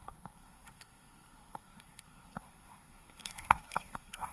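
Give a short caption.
Handling a small fish and fishing tackle on a plastic kayak.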